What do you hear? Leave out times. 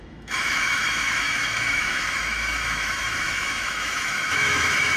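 A spoon clicking against a plastic cup as it stirs.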